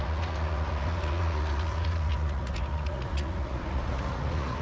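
Steady rumble of road traffic with faint tyre whine, with a few light crunching footsteps on railway ballast.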